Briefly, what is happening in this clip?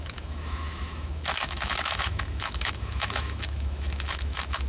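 3x3 Rubik's Cube being turned fast by hand in a speed solve: quick runs of plastic clicking and clacking as the layers snap round, broken by short pauses.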